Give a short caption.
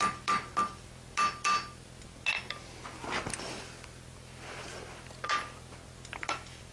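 Hammer blows on hot forged iron cabinet handles lying on a steel anvil, flattening and straightening them.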